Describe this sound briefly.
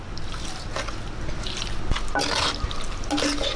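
Sliced shallots and dried red chillies frying in hot oil in an iron kadai.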